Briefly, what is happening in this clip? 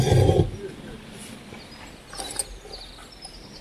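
Clicks and knocks of a backpacking gas-canister stove being screwed onto its canister and a pot set on top.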